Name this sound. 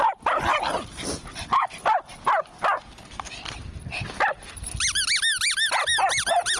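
dog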